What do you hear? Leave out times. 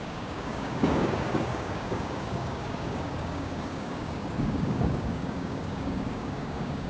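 Steady rain with thunder.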